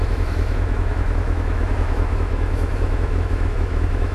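Motorcycle riding along: its engine running steadily under a constant low rumble of road and wind noise.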